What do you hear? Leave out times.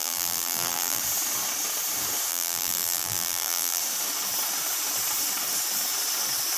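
CNC cutting torch cutting through 50 mm steel plate.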